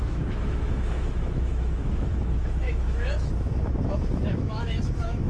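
Wind buffeting the microphone over the steady low drone of a sportfishing boat running at sea, with waves washing along the hull.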